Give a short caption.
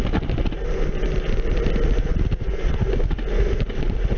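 Banger racing car driving on a dirt track, heard from inside its stripped-out cabin: a loud, steady low rumble of engine and road noise with frequent knocks and rattles from the bare shell.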